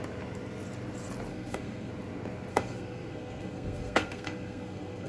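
Cat 6 network cable being handled and worked by hand: four or five sharp clicks, the loudest about three and a half seconds in, over a steady hiss and faint hum.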